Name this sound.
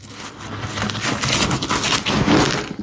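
duffel bag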